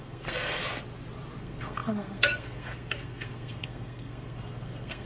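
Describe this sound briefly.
Light kitchen handling sounds while food is assembled on a board: a few small clicks and clinks of utensils.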